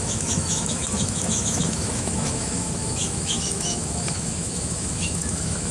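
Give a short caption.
Outdoor natural ambience: a steady low rumble with short, high chirps scattered in small clusters throughout.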